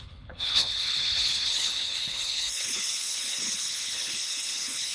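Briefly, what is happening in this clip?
Portable pressure steam sterilizer (autoclave) venting steam from its lid.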